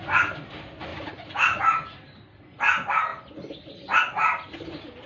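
A dog barking in four quick double barks, evenly spaced, with pigeons cooing softly underneath.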